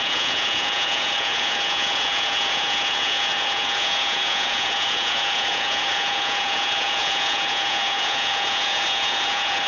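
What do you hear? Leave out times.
Cabin noise of a tandem-rotor Chinook helicopter in steady cruise: a loud, unchanging turbine and rotor drone with a steady high whine over it.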